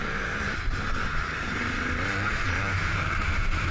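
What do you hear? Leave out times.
KTM 200 EXC's single-cylinder two-stroke engine ridden hard, its pitch rising and falling again and again as the throttle is opened and shut through the gears. A steady low wind rumble sits on the microphone underneath.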